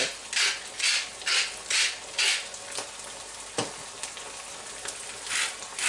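A hand-held spice mill ground over a pan, about six short crunchy grinding strokes roughly two a second, a single click near four seconds, then a couple more strokes near the end: the sauce being seasoned with salt and pepper. A faint sizzle of the simmering tomato sauce runs underneath.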